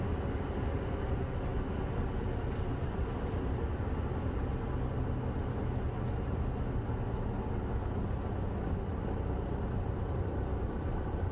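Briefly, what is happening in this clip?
Cessna 172's piston engine and propeller running steadily, heard from inside the cockpit as the plane rolls along the runway.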